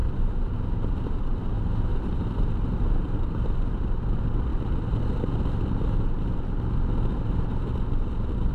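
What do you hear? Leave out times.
Ride sound of a 2021 Honda Rebel 1100 DCT, its 1084 cc parallel-twin engine running steadily at road speed, mixed with wind rushing over the helmet-mounted microphone.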